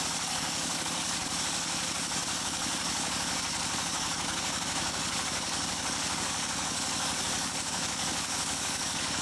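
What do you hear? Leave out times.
Large band sawmill running, its band saw blade cutting through a thick timber slab with a steady, dense rushing noise over the machine's constant low hum.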